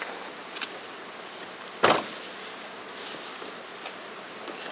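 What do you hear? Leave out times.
Summer insects chirring in one steady, high-pitched tone.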